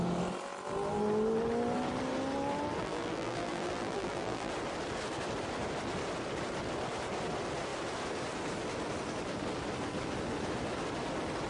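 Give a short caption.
Honda CBR600RR inline-four engine at racing speed, half buried under loud wind rushing over the microphone.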